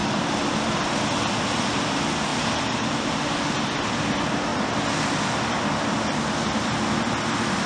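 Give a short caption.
New Holland CR1090 combine harvester working under load while harvesting: its engine and threshing machinery make a steady rush of noise with a constant whine running through it.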